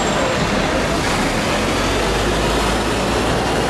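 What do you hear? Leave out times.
Coach bus engine idling at the kerb amid steady city traffic noise.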